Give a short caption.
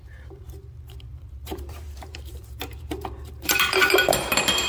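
Small metal parts of a hit-and-miss engine's governor and detent linkage clicking and clinking as they are handled.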